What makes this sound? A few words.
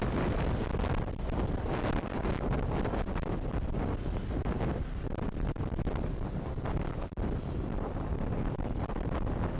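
wind noise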